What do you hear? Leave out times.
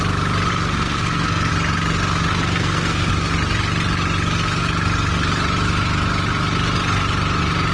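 An engine running steadily at an even speed.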